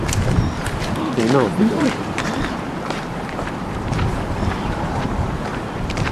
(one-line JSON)
{"title": "Latvia, Ventspils, walking on pier", "date": "2012-08-14 13:25:00", "latitude": "57.40", "longitude": "21.52", "altitude": "1", "timezone": "Europe/Riga"}